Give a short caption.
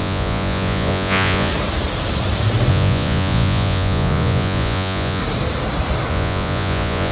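Steady hiss of water spraying in a truck wash bay as a semi-truck is washed down.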